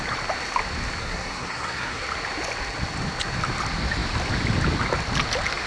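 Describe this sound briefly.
Wind rumbling on the microphone in uneven gusts, over water splashing and lapping against a kayak under way, with a few light knocks.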